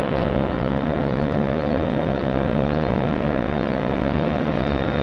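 Electric locomotive of a Railjet train running: a steady hum with a constant whine over a rumbling noise.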